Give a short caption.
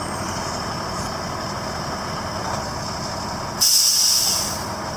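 Detroit Diesel 12.7-litre Series 60 inline-six in an International 9400 semi tractor, running steadily as the bobtail tractor drives slowly around the yard.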